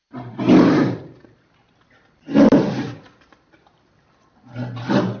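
Polar bear giving three low growls about two seconds apart, the last one shorter.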